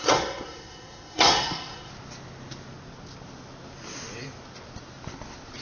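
Two metallic bangs about a second apart from the sheet-metal belt-drive cover of a Hardinge TM mill being handled, the second louder and ringing on briefly.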